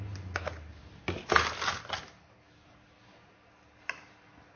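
Plastic food containers clattering and rustling as they are pushed into a fridge-freezer's freezer compartment, with a few light clicks, then a thump at the very end as the freezer door is shut.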